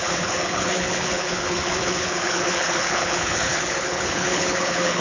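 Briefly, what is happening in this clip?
Several two-stroke racing kart engines buzzing at high revs, their pitches overlapping and wavering up and down as the pack laps the circuit.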